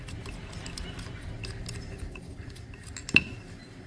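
Small metal clicks and handling noise as a black knurled part is twisted off an FX Impact MK2 air rifle by hand, with one sharp, ringing metal clink about three and a half seconds in.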